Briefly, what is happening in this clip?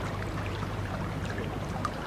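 Lakeside nature ambience: water lapping.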